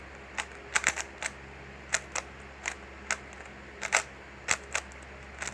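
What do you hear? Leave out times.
3x3 Rubik's cube being turned fast by hand: irregular runs of sharp plastic clicks as the layers snap round, over a low steady hum.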